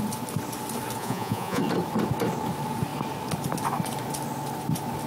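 Cat pawing at a glass door: scattered light taps and rattles, a cluster at the start and another about one and a half seconds in, over a faint steady hum.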